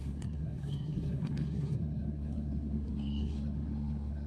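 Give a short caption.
A Ford 300 cubic-inch (4.9 L) inline-six idling steadily while still cold, at about 600 rpm, shortly after a cold start.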